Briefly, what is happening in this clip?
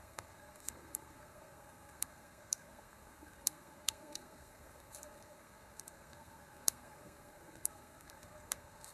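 Lock pick and tension wrench working the pins inside a blue American Lock 1100 padlock.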